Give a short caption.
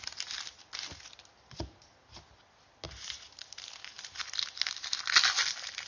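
Foil wrappers of 2015/16 Clear Vision basketball card packs crinkling and tearing as they are ripped open and handled, in repeated rustling spells with short pauses between.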